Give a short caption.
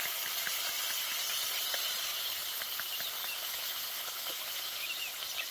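Fish and vegetables frying in oil in a wide black iron pan over a wood fire.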